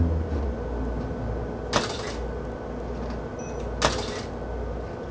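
Camera shutter released twice, about two seconds apart, each a sharp clack with a brief rattle. A faint short high beep follows about a second and a half after each shot.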